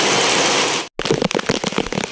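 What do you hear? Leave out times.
Heavy rain.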